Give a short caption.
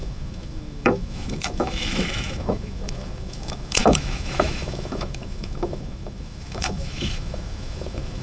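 Sharp, irregular clicks and knocks from a red baitcasting reel being handled and its handle worked, about seven in all.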